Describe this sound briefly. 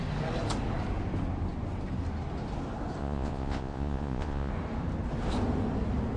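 Street traffic noise: a steady low rumble of passing vehicles, with scattered clicks and knocks close by.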